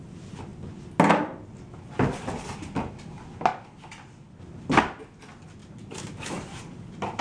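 Cardboard packing pieces and plastic wrap handled while a stainless steel sink is unpacked from its box: a series of sharp knocks and thumps, the loudest about a second in and about five seconds in, with rustling between.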